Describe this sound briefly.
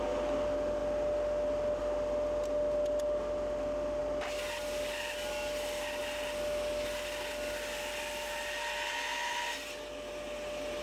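Homemade bandsaw ripping a small hardwood log freehand, the blade cutting steadily through the wood over the machine's running hum.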